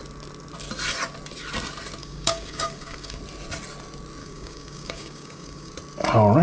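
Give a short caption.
Juices sizzling in a frying pan.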